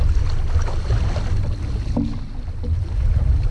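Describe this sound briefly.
Wind rumbling over the microphone and water splashing and slapping against the hull of a small sailing dinghy under way, with scattered sharp splashes.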